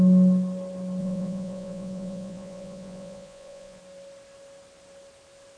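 A meditation bell fading away after a single strike, rung to open the sitting meditation: a low tone that wavers slowly as it dies out over about four seconds, with a fainter, higher tone lingering after it.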